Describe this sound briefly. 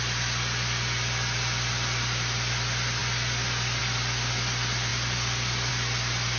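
Hwacheon D2-5AX 5-axis machining center face-milling a mold-steel block with a 50 mm face mill: a steady low spindle hum under an even hiss of cutting.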